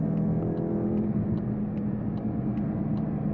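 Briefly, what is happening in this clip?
In-cabin sound of a MK8 Volkswagen Golf GTI's 2.0-litre turbocharged four-cylinder engine running at light load as the car slows, its note shifting pitch a few times, heard together with road noise.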